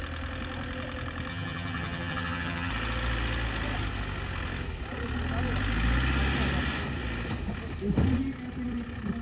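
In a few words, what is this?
jeep engine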